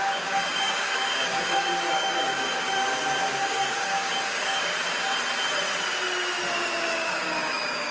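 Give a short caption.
CNC router running a cutting program.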